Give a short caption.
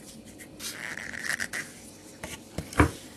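Hands twisting and pulling the rubber boot off a Honda Fit pencil-type ignition coil: faint rubbing and scattered sharp clicks.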